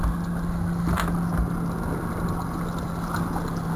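Boat engine idling with a steady low hum, and a single sharp knock about a second in.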